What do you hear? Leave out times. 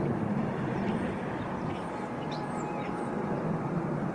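Steady background rumble of distant traffic.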